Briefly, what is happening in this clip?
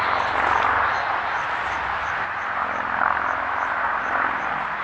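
Red fox kits play-fighting, making low rumbling growls in three short bouts over a faint steady background hiss.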